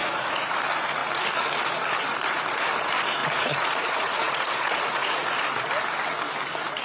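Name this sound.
applause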